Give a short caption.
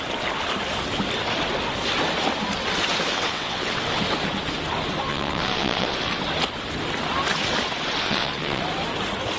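Steady wash of small sea waves at the shoreline, with wind noise on the microphone.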